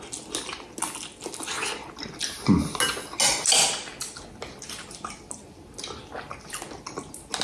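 A person chewing a mouthful of chicken curry, with quiet wet mouth clicks and lip smacks throughout. A brief low vocal sound comes about three seconds in, followed by a few sharper smacks.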